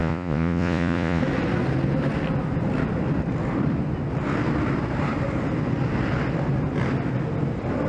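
Motocross bikes racing round an indoor supercross track, their engines revving up and down, in a large hall.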